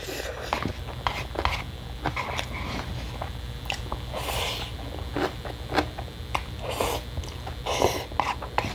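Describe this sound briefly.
Close-miked mouth sounds of a person eating instant noodles.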